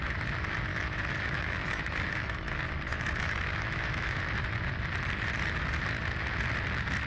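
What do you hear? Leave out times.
KTM 530 EXC-R single-cylinder four-stroke enduro motorcycle engine running steadily at cruising speed, with wind noise over the helmet camera's microphone.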